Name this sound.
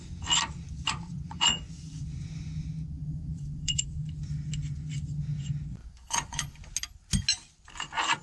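impact wrench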